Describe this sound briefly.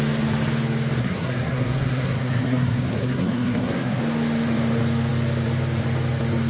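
Toro Grandstand stand-on mower's engine running steadily.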